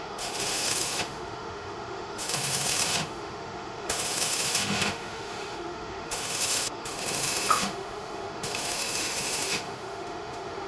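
Stick-welding arc from a Kenmax KM MIG-200 Mini inverter welder in stick (MMA) mode, crackling as the electrode is struck on steel plate. It comes in about six bursts of roughly a second each, with short breaks where the arc goes out, over a steady hum.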